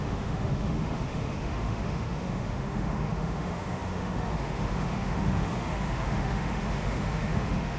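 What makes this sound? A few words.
thunderstorm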